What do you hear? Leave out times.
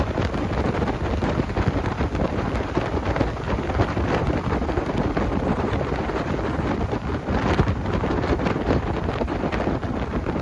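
Steady heavy wind rushing over the microphone in an open Willys CJ3A Jeep driving fast, with the Jeep's road and running noise underneath.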